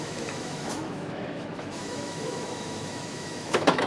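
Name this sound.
factory machinery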